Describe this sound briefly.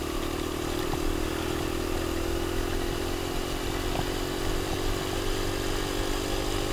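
Enduro motorcycle engine running under way, its note climbing slowly through long stretches and breaking off briefly a few times.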